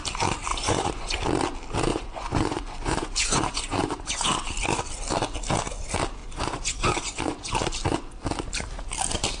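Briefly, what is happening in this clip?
Clear ice being bitten and crunched in the mouth, close to a clip-on microphone.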